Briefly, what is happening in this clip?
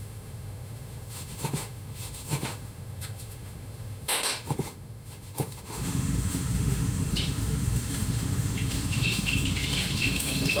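A cleaver chopping meat on a wooden cutting board, a few sharp knocks.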